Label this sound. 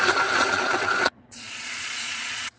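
pouring water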